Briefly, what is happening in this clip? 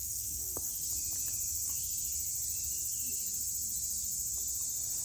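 Steady, high-pitched chorus of summer insects droning without a break.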